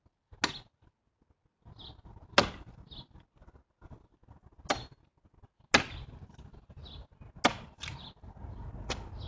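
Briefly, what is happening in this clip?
A machete chopping into a wooden pole.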